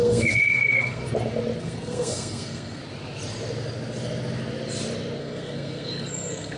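Motor vehicle engine running close by on a street, loudest in the first second, then a steady low hum of traffic. A brief high tone sounds about half a second in.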